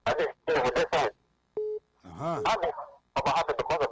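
Voices over a phone-in line, broken about two seconds in by a short, steady telephone beep, then a drawn-out voiced sound that rises and falls in pitch before the talk resumes.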